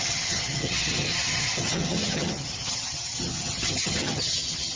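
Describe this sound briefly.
Combi 2EZXXL carton erector running automatically: pneumatic cylinders hiss as they exhaust air while a corrugated box is erected.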